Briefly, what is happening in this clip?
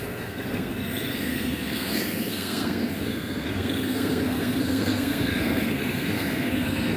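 Double-stack intermodal well cars rolling past fast: a steady rumble and rattle of steel wheels on rail.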